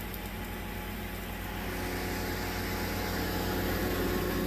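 Lincoln 305D engine-driven welder's diesel engine running steadily at an even speed, growing louder in the second half.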